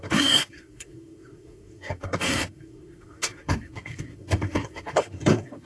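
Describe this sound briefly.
Cordless drill/driver running in short bursts as it backs out the quarter-inch screws around the microwave's sheet-metal housing, with sharp metallic clicks and clinks of screws and handling between the bursts, some of them ringing briefly.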